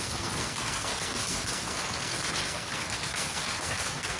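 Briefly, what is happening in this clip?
Hail falling steadily: a dense, unbroken stream of sharp ticks and clicks from hailstones striking hard surfaces, over a constant hiss.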